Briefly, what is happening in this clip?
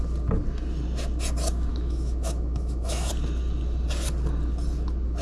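Knife peeling and cutting a mango: many short, soft scraping and cutting strokes, with a few sharper knocks scattered through.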